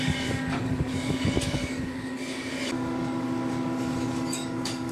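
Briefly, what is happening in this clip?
Aluminium die-casting machine running: a steady hum from its hydraulic system.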